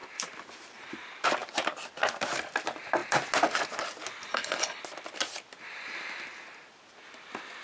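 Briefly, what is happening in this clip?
Clear plastic and cardboard toy packaging being cut and worked open with scissors: irregular crinkling and crackling, with many sharp clicks and snaps as the plastic lid is pried loose.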